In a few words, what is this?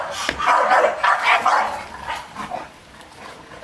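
dog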